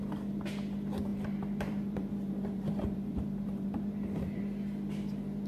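A steady low hum, with a few faint taps and scrapes as a box cutter is handled against a cardboard box.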